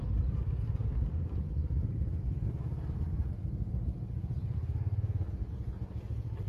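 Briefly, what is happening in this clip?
Small motorbike engine running with a steady, low drone as it is ridden at low speed along a rough dirt lane.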